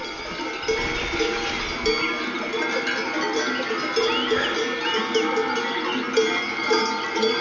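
Many cowbells clanging irregularly, with overlapping strikes that ring on: a recording of alpine cowbells played by a motion-triggered sound box.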